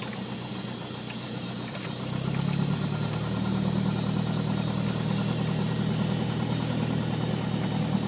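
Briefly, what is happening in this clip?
Light airplane's piston engine running steadily at taxi power, heard from inside the cabin.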